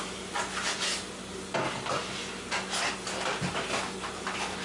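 Groceries being handled and put away: a string of light knocks, clicks and clatters of packages and containers being picked up and set down, the sharpest about two seconds in, over a low steady hum.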